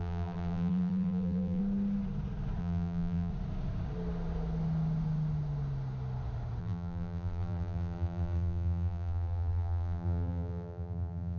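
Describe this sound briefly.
A sports car's engine heard from inside the cabin while it is driven hard around a wet race track. Its note climbs under acceleration and drops back several times, with shifts and braking, over a steady hiss of tyres and spray on the wet road.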